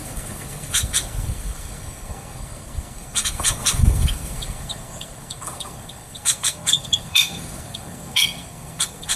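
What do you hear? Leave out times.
Small birds' wings flapping in an aviary: a series of sharp, quick flutters as birds land and take off.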